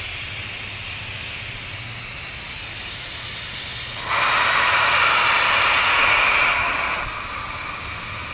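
High-pressure water spray from an HTP sprayer's gun nozzle, hissing steadily, with the electric triplex piston pump running below full speed. The hiss grows louder about four seconds in and eases back a few seconds later.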